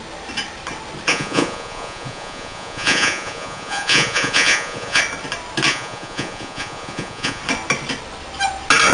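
Irregular small metallic clicks and ticks as a spoke key turns the spoke nipples of a bicycle wheel being trued, loosening spokes; the loudest click comes about eight and a half seconds in.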